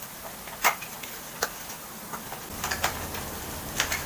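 A few sharp clicks and taps from a cardboard riflescope box being handled and opened, spaced irregularly. A low steady hum comes in about two-thirds of the way through.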